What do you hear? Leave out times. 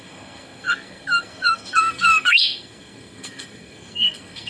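Caged bimoli songbird singing in runs of short chirped notes.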